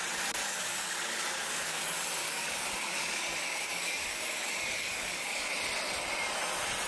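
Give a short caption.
A heavy-haul truck running under load as it hauls an excavator on a lowboy trailer: a steady, loud rushing engine and road noise with a faint wavering whine.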